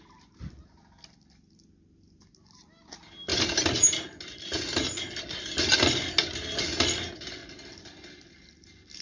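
Hand water pump being worked by its handle, then a gush of water pouring from the spout and splashing onto concrete for about four seconds before tapering off. A single low knock comes about half a second in.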